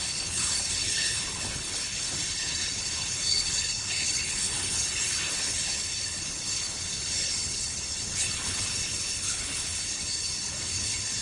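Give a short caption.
Freight train's covered hopper cars rolling through a tight curve, their wheel flanges squealing steadily at several high pitches over a low rumble of wheels on rail.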